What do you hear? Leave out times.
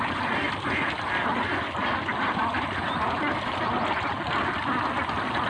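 A flock of domestic itik ducks quacking and chattering continuously.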